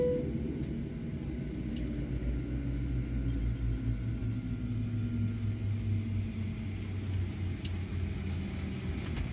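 A single cabin chime sounds once at the start and fades quickly, the seat-belt sign going off at the gate. Under it the airliner's jet engines hum low and steady and slowly wind down after shutdown.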